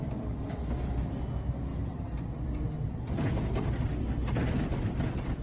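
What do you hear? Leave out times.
Inside a city bus on the move: a steady low drive hum with road rumble as it slows toward a stop.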